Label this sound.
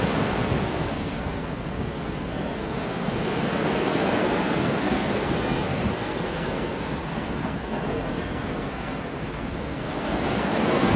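wind and waves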